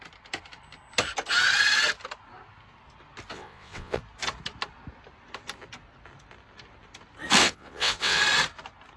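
Cordless drill-driver with a socket extension spinning out dashboard screws in two short whirring bursts, about a second in and again near the end. Small clicks and rattles of the bit and screws come in between, with a sharp knock just before the second burst.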